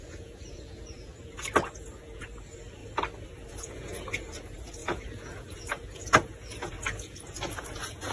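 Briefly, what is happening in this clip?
An Australian wood duckling splashing and dabbling in a shallow plastic tub of water.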